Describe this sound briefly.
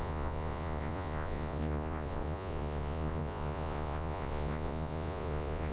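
Wind rushing over the microphone of a motorcycle riding at speed, with the bike's engine and road noise running steadily underneath.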